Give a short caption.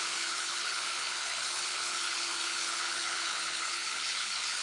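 Handheld electric rotary polisher buffing a trailer's aluminum rail: a steady motor whine over an even rush.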